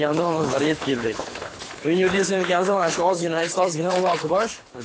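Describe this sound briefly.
A man talking at length in the foreground.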